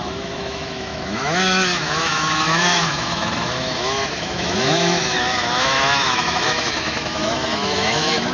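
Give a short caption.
Two-stroke engines of 50cc youth motocross bikes racing past, revving up and dropping back several times as the riders accelerate and shift.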